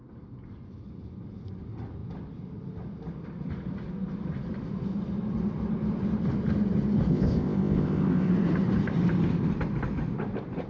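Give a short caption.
Tatra T3 tram passing on street track.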